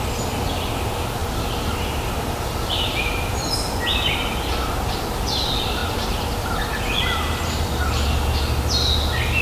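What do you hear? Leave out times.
Forest songbirds chirping and trilling, many short calls overlapping without a break, over a steady low rumble.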